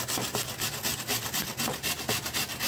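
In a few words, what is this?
rubbing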